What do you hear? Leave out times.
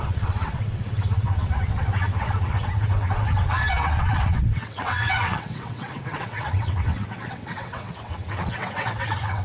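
A flock of domestic geese honking.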